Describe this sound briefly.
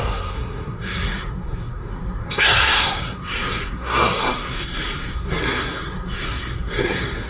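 A man panting hard, winded after a set of kettlebell swings.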